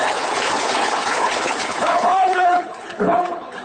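A seated crowd applauding for about two seconds, then a man's voice over a microphone speaking again, with a short pause near the end.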